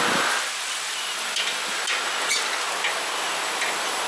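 Metal grill tongs clicking against each other and the grate of a kettle grill while burgers are turned: about five sharp ticks at irregular intervals, over a faint steady hiss.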